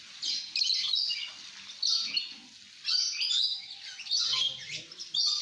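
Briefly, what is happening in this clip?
A flock of lovebirds chattering, with shrill, high-pitched chirps that come in quick, overlapping clusters.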